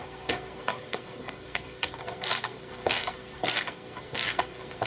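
Screwdriver driving pickguard screws into a bass guitar body by hand: a few light clicks, then from about two seconds in short scraping strokes, one every two-thirds of a second or so.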